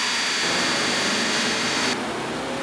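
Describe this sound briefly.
Audi R8's naturally aspirated 4.2 V8 making full-throttle pulls on a chassis dyno.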